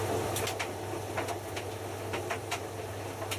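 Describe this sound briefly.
Hotpoint Futura HF8B593 front-loading washing machine's drum tumbling wet laundry in water, with a steady motor hum under the swish of water and cloth and frequent light clicks. These are the heating tumbles of the Cotton 90 programme, as the wash water slowly heats toward 90 °C.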